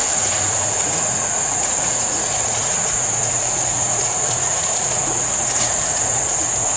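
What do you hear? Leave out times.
Insects chirring in a steady high-pitched drone, with scattered light taps and ticks.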